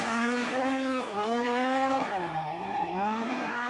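Rally car engine revving hard at full throttle, its pitch climbing and falling with gear changes. The pitch drops sharply about two and a half seconds in as the driver lifts off, then picks up again.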